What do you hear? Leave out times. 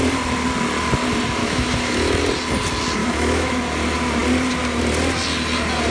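Concrete-pouring machinery running steadily: an engine-driven poker vibrator and the concrete pump give a constant drone with a steady low hum.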